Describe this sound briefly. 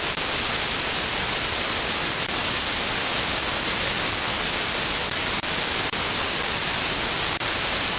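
Loud, steady static hiss like white noise.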